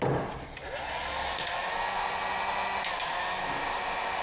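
Electric heat gun switched on with a sharp click, its fan motor spinning up over about a second to a steady whine as it blows hot air to shrink heat-shrink wire connectors. Two light clicks partway through.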